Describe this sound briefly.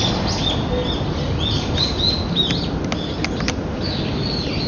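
Small birds chirping in quick, short, high calls, on and off throughout.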